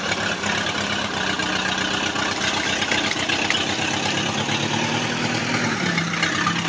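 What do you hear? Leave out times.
Heavy vehicle engine sound idling steadily, its revs rising and falling now and then.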